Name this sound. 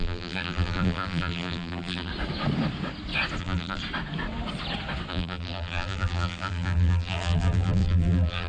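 dog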